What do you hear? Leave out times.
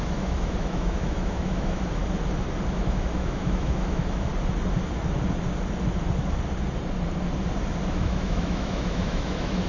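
Whitewater rapids on the Henrys Fork rushing steadily, an even wash of noise with a deep low rumble underneath.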